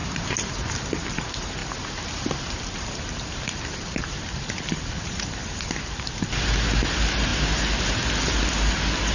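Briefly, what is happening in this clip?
Steady rain falling, with scattered individual drops hitting close by as sharp taps.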